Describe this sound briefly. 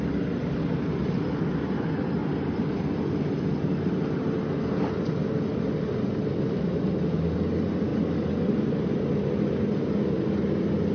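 Diesel engines of heavy-haul semi tractors running steadily, a low continuous drone with no break.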